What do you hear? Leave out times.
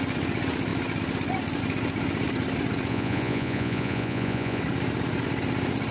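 Large band sawmill running and cutting a log lengthwise into a slab as the carriage carries it past the blade.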